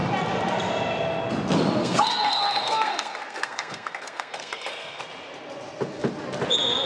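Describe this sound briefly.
A handball bouncing on a wooden sports-hall floor during play, echoing in the large hall, under steady shouting and calling from players and coaches.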